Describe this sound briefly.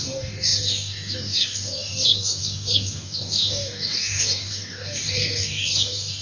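A dense chorus of many small birds chirping continuously, short high calls overlapping thickly with no break.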